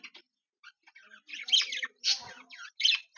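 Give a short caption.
A colony of budgerigars chattering, a dense, continuous stream of high chirps and squawks from many birds at once.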